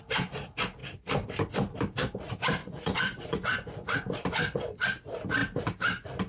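Hacksaw cutting through the wooden handle end that sticks out of an old hatchet head, trimming it off. Steady rasping back-and-forth strokes, about two a second.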